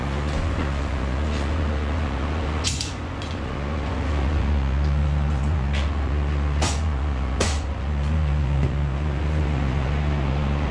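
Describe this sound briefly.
MB Trac 1600 tractor engine running steadily while driving, pulling a slurry feeder tanker, heard from inside the cab with the roof hatch open.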